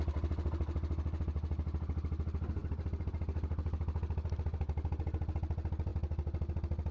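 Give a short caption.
Yamaha Rhino UTV's single-cylinder engine running steadily, loud and close.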